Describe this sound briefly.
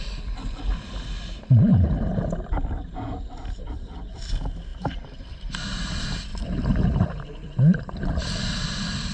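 Scuba diver breathing through a regulator underwater, heard close.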